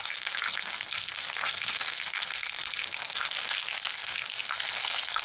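Frozen cicadas, mostly large brown cicadas (aburazemi), coated in karaage flour and deep-frying in hot oil: a dense sizzle full of sharp pops that starts suddenly about a third of half a second in and keeps going steadily.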